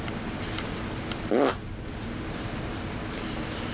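A single short, loud vocal sound about one and a half seconds in, over a steady low hum.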